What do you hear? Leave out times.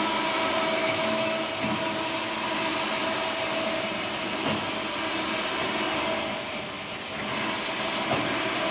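A machine running steadily with a held whining tone and a few faint knocks, heard while the motorcycle rack on the truck is being worked.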